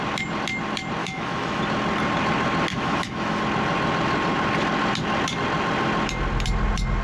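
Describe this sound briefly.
A hammer striking a punch, tapping a new wheel-bearing race down onto a tractor half shaft: quick runs of sharp metal-on-metal taps, in irregular clusters throughout.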